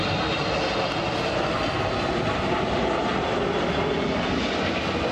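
Twin-engine Boeing 777 jet airliner passing low on landing approach: a steady, loud jet engine roar with a faint high whine over it.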